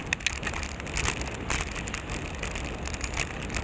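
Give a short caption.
Wind buffeting the microphone of a camera mounted on a moving bicycle, with a steady low rumble and many short clicks and knocks.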